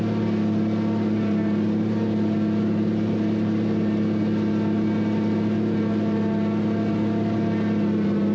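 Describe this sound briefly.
Case IH MX285 tractor running steadily under load, driving a pull-type forage harvester through its PTO while chopping rye.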